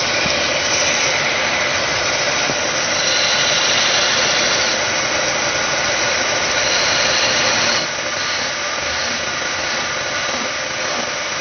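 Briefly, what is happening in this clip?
Wood lathe running steadily while a turning chisel cuts into the spinning wooden blank: a scraping hiss that swells and fades as the tool is pressed in and eased off, over the steady hum of the lathe.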